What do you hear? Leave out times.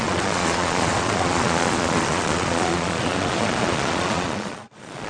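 Loud, steady rush of wind and surf.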